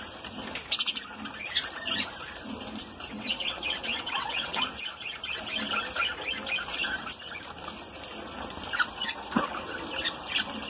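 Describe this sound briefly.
A flock of budgerigars chattering: many overlapping chirps and squawks, with no let-up and a few sharper, louder calls standing out.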